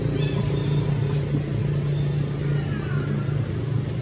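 A steady low motor hum, like an engine running nearby, with a few short high chirps about half a second in and a brief falling squeak about three seconds in.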